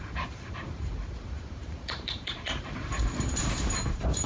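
A small terrier makes four quick, short sharp sounds close together about two seconds in, then scrambles on soft bedding as it leaps away, a rough rustling that is the loudest part.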